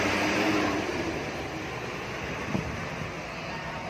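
Hino RK8 R260 coach's diesel engine running as the bus drives away, loudest in the first second and then dropping off as it moves into the distance.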